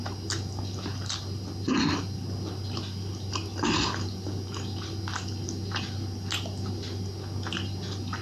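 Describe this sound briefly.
Close-miked mouth sounds of someone eating rice and rohu fish in poppy-seed paste by hand.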